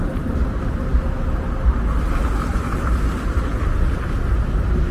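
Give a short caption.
Steady street traffic noise, with a low rumble from wind on the microphone.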